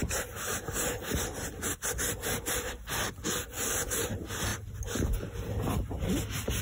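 Terry-cloth towel wiping down a chrome mirror base after polishing: a faint, steady run of quick rubbing strokes, several a second.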